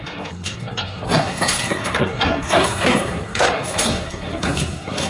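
Keys jangling and clicking in a door lock as a wooden apartment door is unlocked, with a run of sharp metallic clicks and knocks; near the end the door opens.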